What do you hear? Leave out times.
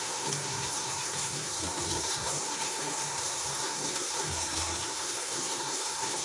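Samosas deep-frying in a kadai of oil: a steady, gentle sizzle and bubbling with fine crackles, the oil kept only moderately hot.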